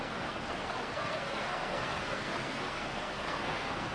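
Ocean surf washing onto a sandy beach, a steady rush of breaking waves.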